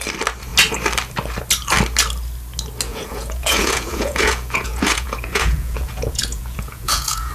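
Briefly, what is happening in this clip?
Close-miked biting and chewing of Shine Muscat grape tanghulu.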